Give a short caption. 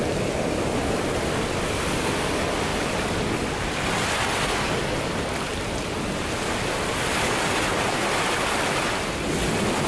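Steady hiss of rain and wind mixed with ocean surf, waves swelling and washing in several times.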